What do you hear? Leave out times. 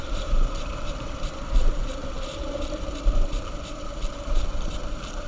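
Wind buffeting the microphone in uneven gusts, over a faint steady hum.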